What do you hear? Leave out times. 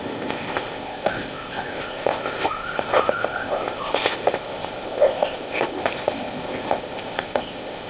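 Night insects, crickets, trilling in a steady high chorus.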